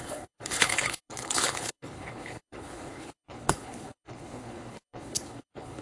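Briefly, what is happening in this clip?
Lunch-packing handling sounds: plastic wrappers and an insulated lunch bag crinkling and rustling, with a few sharp clicks.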